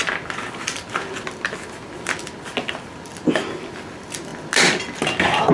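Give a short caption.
Woody stems of a hand-tied foliage bouquet being cut straight: a few sharp snips.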